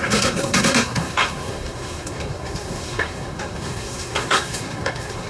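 A few sharp, spread-out clicks of chopsticks tapping against a rectangular egg pan as an egg roll is turned, over a faint steady low hum.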